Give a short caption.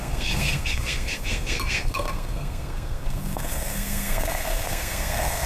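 A few light clinks.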